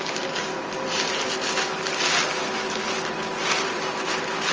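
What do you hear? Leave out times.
Nylon tent fabric rustling and swishing in soft, irregular bursts as the gear shed is draped and pulled over the tent poles, over a steady faint hiss.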